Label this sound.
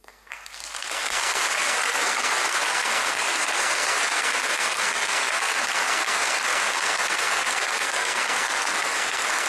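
applause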